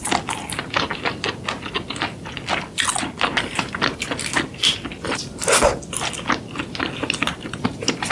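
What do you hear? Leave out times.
Close-miked eating of spicy sauced shrimp: biting, crunching and chewing, with sharp clicks and crackles of shell.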